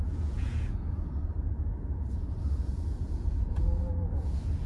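Low, steady road and tyre rumble inside the cabin of a Nissan Ariya electric SUV rolling slowly, with no motor whine and no pedestrian-warning sound to be heard. A single sharp click comes a little under four seconds in.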